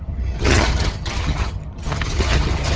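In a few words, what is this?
plastic packaging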